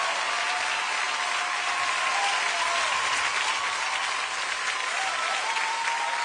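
Large audience applauding and cheering, with voices calling out above steady clapping.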